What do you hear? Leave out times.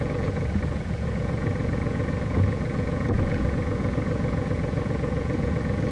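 A sailboat's engine idling steadily at the dock.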